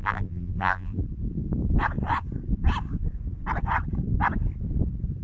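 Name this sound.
dog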